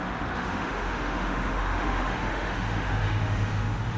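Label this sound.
background noise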